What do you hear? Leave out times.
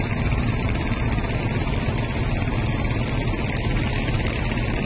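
Steady drone of a small fishing boat's motor running at an even pace, under a constant hiss of wind and water.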